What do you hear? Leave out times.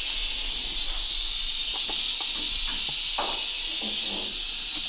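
Rattlesnake rattling.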